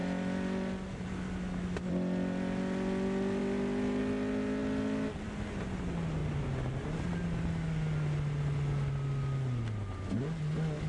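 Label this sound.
race car engine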